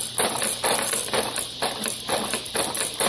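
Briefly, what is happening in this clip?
Fisher-Price Jumperoo baby bouncer rattling and clattering over and over as a baby bounces in it: its springs, frame and attached plastic toys knocking with each bounce in a rapid, uneven run of clicks.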